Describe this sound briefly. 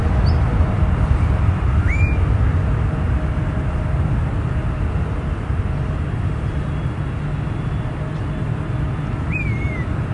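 Distant low rumble of a Boeing 757-300's twin jet engines at takeoff power as the airliner lifts off and climbs away.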